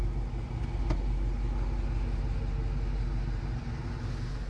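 Dodge R/T's 5.7-litre Hemi V8 idling steadily, with one sharp click about a second in as a car door latch is opened.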